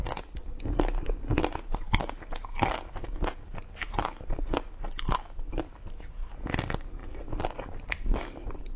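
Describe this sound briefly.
Close-miked biting and chewing of chocolate-coated ice cream bars: the hard chocolate shell cracks and crunches in many small, irregular bites, with chewing in between.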